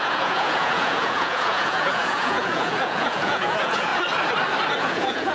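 Studio audience laughing.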